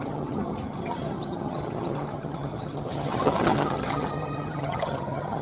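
Pond ambience: steady splashing from a fountain jet bubbling up in the pond, with faint bird calls and distant voices. A sharp click at the very start, and a louder patch about three seconds in.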